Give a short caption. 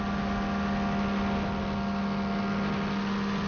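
Tandem paramotor's engine and propeller droning steadily in cruise flight, overlaid by heavy wind rushing over the microphone. The engine's pitch holds steady throughout.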